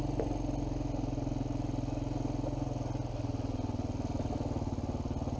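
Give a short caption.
ATV (quad bike) engine running steadily while riding, a low pulsing note that holds one pitch.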